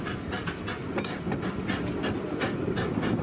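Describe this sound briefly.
Replica of Stephenson's Rocket steam locomotive under way, heard close from its footplate: a steady rumble with steam hissing and a run of sharp knocks and clatter from the moving engine and its wheels on the rails.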